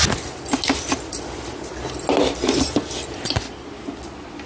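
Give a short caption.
Electric mixer grinder (mixie) grinding dry seeds and spices to powder in its steel jar.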